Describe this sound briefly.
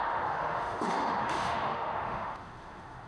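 Tennis ball being struck by rackets and bouncing on an indoor court during rallies, a string of sharp hits each echoing in a large hall.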